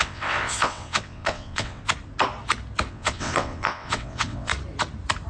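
Stone pestle pounding garlic, ginger and chili in a stone mortar (Thai krok), a steady rhythm of knocks at about three a second.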